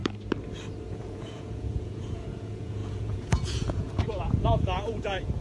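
A football kicked hard: one loud, sharp thud about three seconds in, followed by a softer second impact less than a second later.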